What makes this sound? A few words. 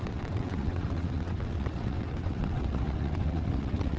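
street traffic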